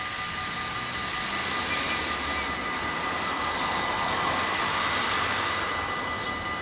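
Distant engine noise, a steady hum with a few faint constant whines, swelling a little in the middle and then easing off.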